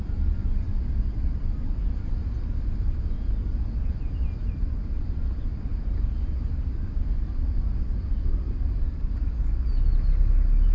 關渡防潮堤, Taipei City - Bicycle, Footsteps
Taipei City, Beitou District, 關渡防潮堤, 8 November, ~07:00